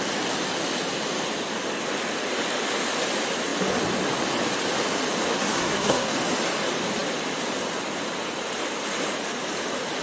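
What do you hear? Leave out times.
Sea surf breaking and washing over rocks close to shore.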